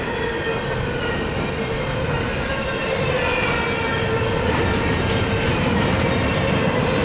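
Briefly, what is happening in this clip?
Double-stack intermodal freight cars rolling past at speed: a steady rumble of steel wheels on rail, with wavering high-pitched wheel squeals sliding up and down over it.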